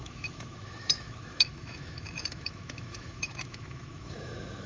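Steel bow shackles and clip clinking against each other and against the steel star picket as they are handled and fitted: a scatter of separate sharp metallic clicks over a steady low rumble.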